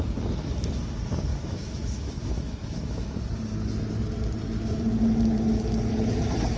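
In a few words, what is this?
car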